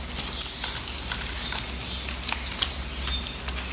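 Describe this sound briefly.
Clear plastic sleeve pages of a ring binder rustling and crinkling with scattered small clicks as they are turned and handled, over a steady low rumble.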